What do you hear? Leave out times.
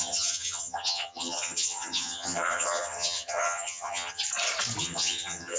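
Nylon fishing line and its plastic spool being handled and turned by hand: a busy crackling and rustling full of small clicks.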